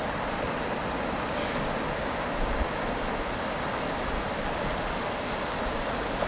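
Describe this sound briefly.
River water rushing steadily over and around rocks in a riffle.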